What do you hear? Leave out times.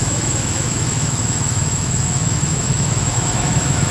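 Insects keeping up one steady, high-pitched drone, over a low steady hum.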